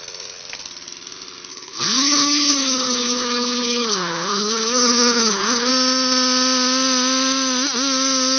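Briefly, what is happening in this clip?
Two-stroke chainsaw revved to full throttle and cutting into the base of a large tree trunk, its high engine note sagging and recovering as the chain bites into the wood.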